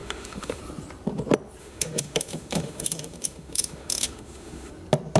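Hand socket ratchet clicking in short, irregular runs as it turns the 10 mm nut on a car battery's positive terminal, with light metal clinks from the tool and terminal.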